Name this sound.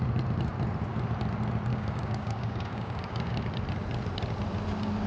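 road traffic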